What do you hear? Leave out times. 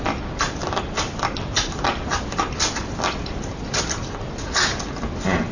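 An ear of seasoned corn on the cob being bitten and chewed: an irregular run of small crisp crunches and clicks as kernels come off the cob.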